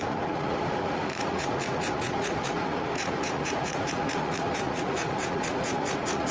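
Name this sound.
enamel sifter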